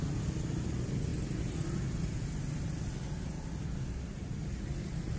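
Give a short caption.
Steady low rumble of a diesel locomotive moving away along the track.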